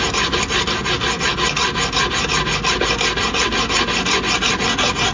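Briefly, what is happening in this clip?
Abrasive paper wrapped on a small block rubbed back and forth along a steel knife blade by hand, in quick, even scraping strokes: hand-sanding the flat of the blade to a finish.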